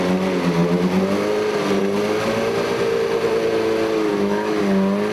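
Off-road 4x4's engine held at high revs, loud and steady, its pitch wavering slightly up and down.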